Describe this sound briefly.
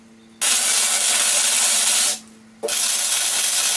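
MIG welder laying finish welds on a steel square-tube frame.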